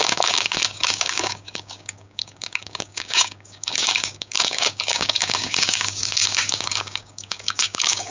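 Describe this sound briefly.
Plastic wrapper of a Snickers bar crinkling and crackling in long spells with short pauses as it is handled and torn open.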